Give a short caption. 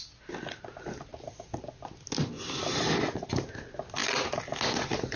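Packing tape on a cardboard shipping box being slit with a folding knife and torn away, in irregular scraping strokes.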